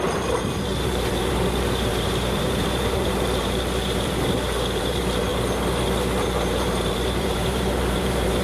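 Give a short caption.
Truck-mounted borewell drilling rig at work: its engines and air compressor run with a steady drone while compressed air hisses out at the bore.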